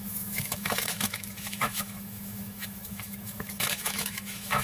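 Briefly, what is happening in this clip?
Deck of oracle cards being shuffled by hand.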